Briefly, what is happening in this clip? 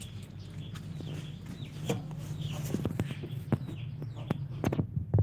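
Cats scuffling on a wooden floor: scattered rustling and sharp knocks.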